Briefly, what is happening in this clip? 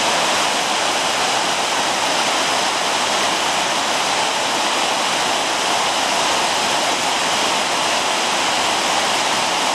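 Waterfall water rushing steadily and loudly, a continuous even roar of falling and splashing water.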